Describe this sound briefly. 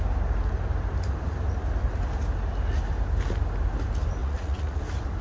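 Tent poles and tent fabric being handled, with a few sharp clicks as shock-corded pole sections snap together, over a steady low rumble.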